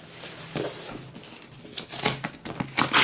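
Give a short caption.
Cardboard mailing box being torn open by hand.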